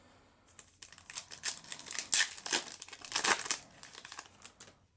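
Foil booster pack wrapper crinkling as it is torn open and the cards are slid out, a run of sharp rustles starting about a second in and loudest in the middle.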